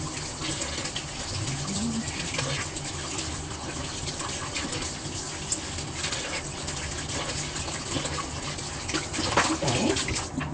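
Water running from a kitchen sink tap in a steady rush, splashing in the sink as hands wash food under it.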